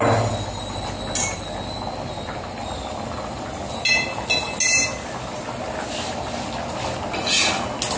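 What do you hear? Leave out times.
Scattered knocks and clinks of a spatula and hands on a tawa and steel pan while a chapati is turned and pressed.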